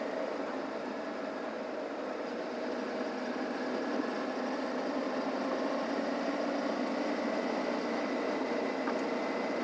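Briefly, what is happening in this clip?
Suzuki V-Strom 650's V-twin engine running steadily at cruising speed, mixed with wind and road noise from riding a dirt road.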